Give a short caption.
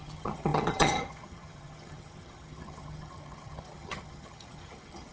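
Kitchen clatter of a knife and dishes: a few light clicks.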